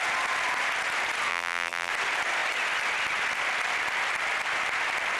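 Large crowd applauding steadily, a dense sustained clapping without break.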